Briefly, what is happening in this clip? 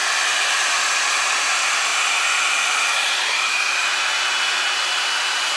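Hand-held hair dryer running steadily: a loud rush of air with a high whine over it.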